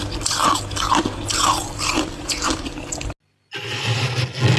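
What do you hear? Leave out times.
Freezer frost being chewed.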